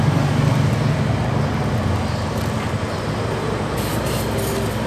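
A steady low rumble, with a short hiss of aerosol disinfectant spray about four seconds in.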